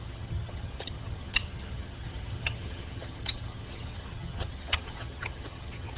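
Chopsticks clicking against each other and a plastic lunchbox tray while picking up food: several irregular sharp clicks, with a couple of soft low bumps.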